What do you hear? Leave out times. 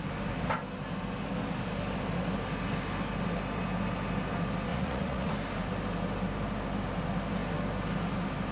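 JCB 3DX backhoe loader's diesel engine running steadily, heard from inside the cab while the backhoe arm swings on its hydraulics.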